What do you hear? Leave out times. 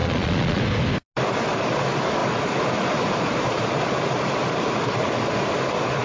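The heavy, steady rush of a large waterfall with a deep low rumble.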